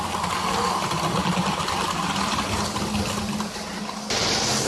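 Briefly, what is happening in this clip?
Model train running on sectional track: a low electric motor hum with fine regular clicking of wheels over the rails.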